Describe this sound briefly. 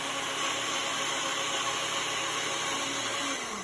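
Countertop blender running, blending a runny spinach and flour batter.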